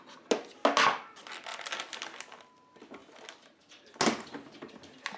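Plastic vacuum-sealer bags being handled: crinkling and rustling with a string of clicks and taps, and a louder sharp rustle about four seconds in.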